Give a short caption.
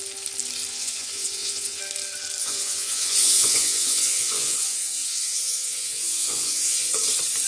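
Sliced onions and garlic sizzling in melted butter in an aluminium pressure cooker.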